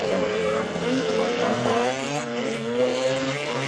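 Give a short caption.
Engines of modified Piaggio Ape three-wheelers revving up and down in repeated quick rises and falls as they are driven hard.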